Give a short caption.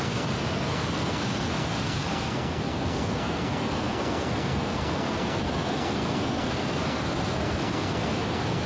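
A whitewater river rushing over boulders in rapids: a loud, steady noise of water with no pauses.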